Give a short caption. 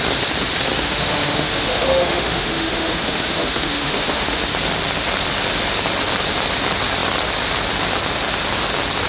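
Heavy rain pouring steadily onto a wet paved road, an even, unbroken hiss of drops.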